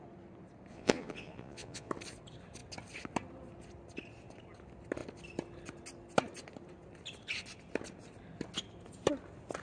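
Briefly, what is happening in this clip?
Tennis rally on a hard court: racket strings striking the ball and the ball bouncing, a string of sharp pops at irregular intervals, with short squeaks from shoes on the court surface.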